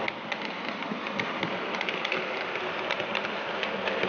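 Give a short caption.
Model railway train running along the layout's track, with a steady run of wheel clicks over the rail joints.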